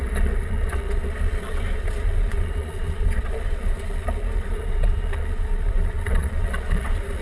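Sport-fishing boat's engine running steadily, with wind buffeting the microphone as a heavy, uneven low rumble.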